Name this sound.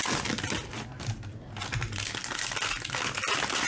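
card pack wrapper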